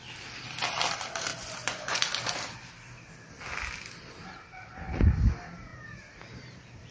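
Chickens: a burst of wing flapping lasting about two seconds, then faint clucking, with a dull low thump about two-thirds of the way through.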